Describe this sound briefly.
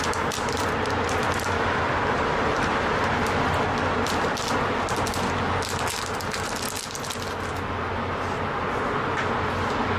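Steady city traffic and rail-yard noise with a low hum throughout. Over it come bursts of crinkling and clicking, typical of an anti-static plastic bag being cut with wire cutters and pulled open.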